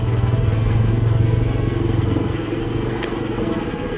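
Motorcycle engine running at low speed with a steady, even pulse, easing off a little near the end.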